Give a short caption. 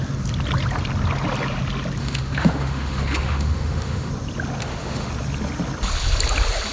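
Kayak paddling on a river: paddle blades dipping and water lapping against the Eddyline kayak's hull, with a few small splashes.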